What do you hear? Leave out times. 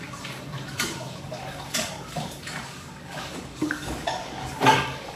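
Liquid poured from a plastic pitcher into a drinking glass, with a metal spoon clinking against glass and a bowl several times.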